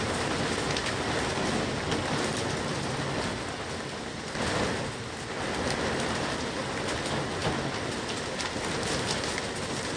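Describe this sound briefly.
Heavy downpour: a dense, steady hiss of rain pouring down and hitting the roof sheeting close by.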